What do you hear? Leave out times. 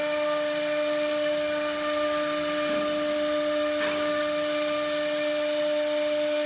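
Four-spindle 1325 wood CNC router running, its spindles whining steadily while a router bit cuts through a wood board.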